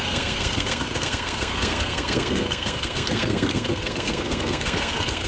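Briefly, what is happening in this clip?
Onboard sound of a Husqvarna TE250i 250 cc two-stroke single-cylinder enduro bike.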